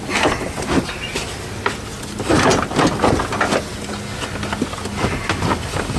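Irregular clicks, knocks and hard-plastic rattles from the truck's partly removed dashboard and heater box being worked by hand, busiest in the middle.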